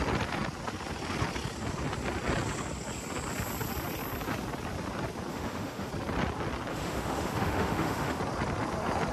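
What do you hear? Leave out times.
Argo Parahyangan intercity passenger train running, heard from an open window or doorway: a steady rumble of wheels on the rails, with wind buffeting the microphone.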